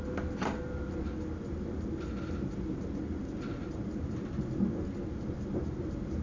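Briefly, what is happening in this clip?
Sprinter electric train running along the line, heard from the driver's cab: a steady low rumble of wheels on rails, with a few short knocks and clicks.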